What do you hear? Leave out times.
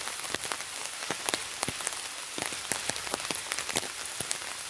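Steady rain, a dense patter of individual drops striking surfaces.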